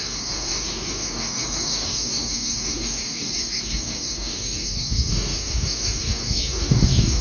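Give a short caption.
A steady, high-pitched chorus of insects chirring outdoors.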